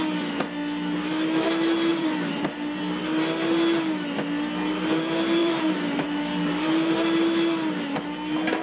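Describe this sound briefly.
Electric meat slicer's motor and spinning blade running steadily while cutting smoked pork belly into bacon slices.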